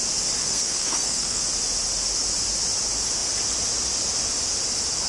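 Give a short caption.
Chorus of higurashi cicadas (Tanna japonensis) as a steady high-pitched hiss.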